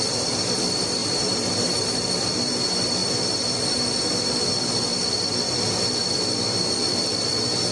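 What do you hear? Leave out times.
The four turboprop engines of an Ilyushin Il-38 running as it taxis: a loud, steady, high-pitched whine over a broad rushing noise.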